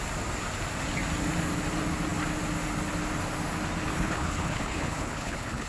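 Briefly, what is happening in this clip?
Heavy dump truck's diesel engine running as the truck pulls away, over a low rumbling background hum.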